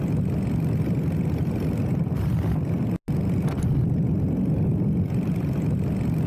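Motorcycle riding at steady cruising speed: a steady low engine hum under wind and road noise. The sound drops out for an instant about halfway through.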